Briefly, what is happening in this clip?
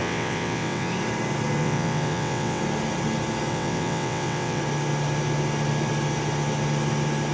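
Hydraulic elevator's pump motor running steadily in its machine room.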